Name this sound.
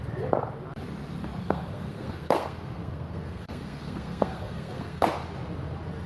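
cricket bat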